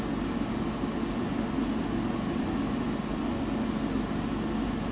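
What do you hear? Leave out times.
A wood-burning stove with logs burning behind its closed glass door: a steady low rumble, with a few faint ticks.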